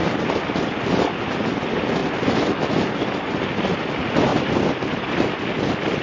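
Wind buffeting the microphone of a motorcycle moving at highway speed, a steady rush that swells and dips in gusts.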